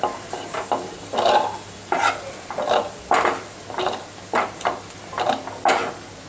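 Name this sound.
spatula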